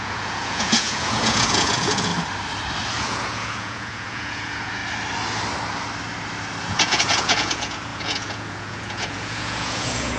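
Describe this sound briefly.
Kobelco SK35SR mini excavator's diesel engine running steadily, its note swelling under load now and then as the hydraulics work the bucket. Several bursts of clattering come as the steel bucket digs and scrapes in the soil.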